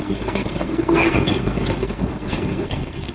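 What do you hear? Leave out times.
Someone eating: soft, scattered clicks and small rustling sounds of food and utensils, with a few sharper clicks here and there.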